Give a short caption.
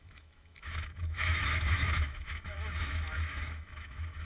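Polaris snowmobile engine running, with wind buffeting the microphone. The level rises and falls.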